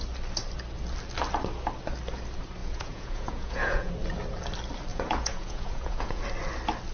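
Wooden chopsticks mixing spicy cold buckwheat noodles in thick chili sauce in a stainless steel bowl: soft wet squelching with a few sharp taps. Near the end comes a short, loud vocal sound.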